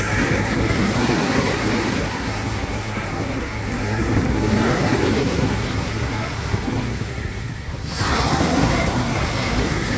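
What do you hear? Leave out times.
Small sea waves breaking and washing up a sandy beach.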